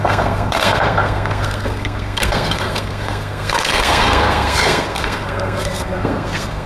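Footsteps scuffing on a gritty concrete floor and the rattle of gear as an airsoft player creeps through a building, with scattered sharp clicks and a tight cluster of knocks about three and a half seconds in, over a steady low hum.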